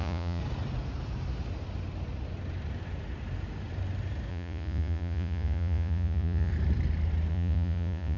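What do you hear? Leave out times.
Street traffic dominated by London buses.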